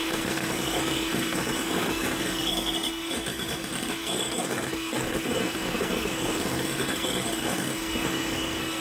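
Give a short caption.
Electric hand mixer running steadily, its twin wire beaters whisking a runny egg-and-sugar mixture in a glass bowl.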